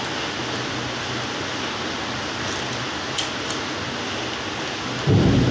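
Steady rain hissing. A loud low rumble starts suddenly near the end.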